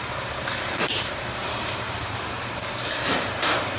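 Small handling noises from potting by hand: one sharp click about a second in and two softer ticks later, over a low steady hum.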